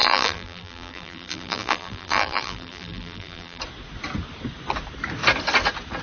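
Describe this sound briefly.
Metal tent stakes clinking and clanking as they are gathered and dropped into a metal tool box, in irregular sharp knocks with softer rattling and rustling of rope between.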